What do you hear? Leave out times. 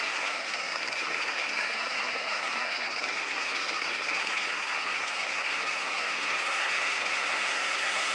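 KTM 1050 Adventure's V-twin engine running under way, its pitch slowly rising and falling with the throttle, under a steady rush of wind and tyre noise from the moving bike.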